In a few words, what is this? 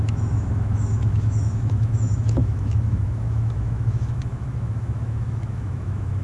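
rumble and bird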